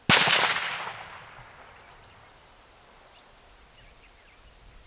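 A single loud hunting-rifle shot, its crack followed by an echo that fades away over about two seconds.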